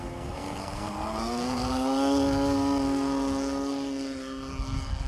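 Small model-aircraft engine, a 20cc rotary, opening up for the takeoff run. Its pitch climbs over the first two seconds and then holds steady at full throttle as the quarter-scale Sopwith Pup model lifts off. It grows a little fainter near the end as the plane climbs away.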